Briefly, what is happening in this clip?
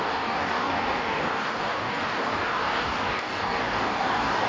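Steady rushing wind.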